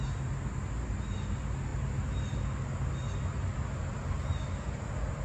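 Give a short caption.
Summer outdoor ambience: a steady high drone of insects.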